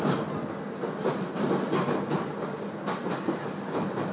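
701-series electric train running on the rails, heard from inside the carriage: the wheels give irregular clacks over the track, over a steady low hum.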